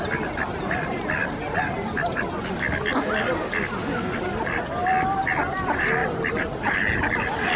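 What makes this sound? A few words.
duck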